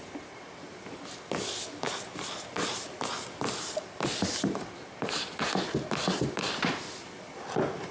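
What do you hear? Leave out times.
A cat shifting about inside a cardboard box with a clear plastic window, pushing a paw against the plastic.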